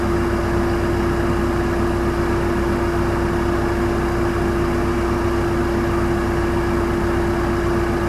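Level crossing audible warning alarm sounding one steady, unbroken tone while the barriers are down, over a low rumble and hiss.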